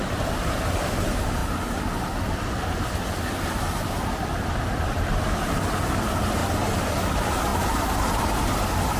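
Steady city traffic on a rain-wet road: car tyres hissing on wet asphalt over a low rumble.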